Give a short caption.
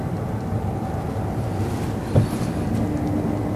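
Steady low rumble inside a moving cable car gondola travelling along its cable.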